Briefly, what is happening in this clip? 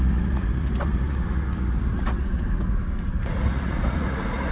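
A vehicle driving along a dirt track.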